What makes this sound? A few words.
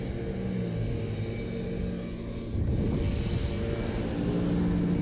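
vehicle engine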